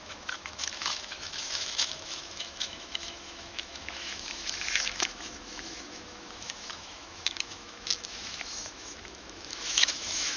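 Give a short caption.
French bulldog puppy chewing and gnawing.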